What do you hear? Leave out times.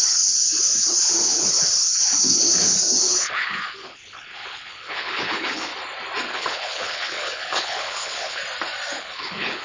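Backpack sprayer misting disinfectant over a bamboo-slat poultry-house floor, a steady spray hiss.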